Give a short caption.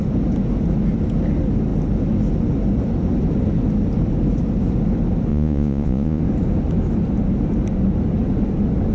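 Steady cabin noise inside an Airbus A320 airliner during the landing phase: a loud, even rumble of engines and airflow.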